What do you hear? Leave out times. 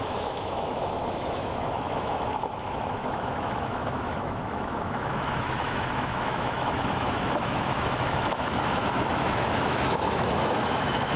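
Military Land Rover Defender utility vehicles driving on a gravel track, their diesel engines running steadily and their tyres crunching over the gravel.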